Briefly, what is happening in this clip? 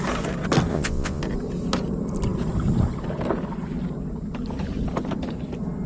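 Knocks and clicks in a small fishing boat, a run of sharp taps and bumps over a steady low rumble.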